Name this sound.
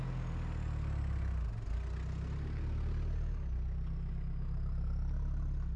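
vehicle engine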